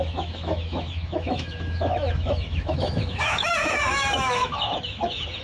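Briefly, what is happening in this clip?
Chickens and young chicks calling continuously, a dense run of short high peeps and clucks.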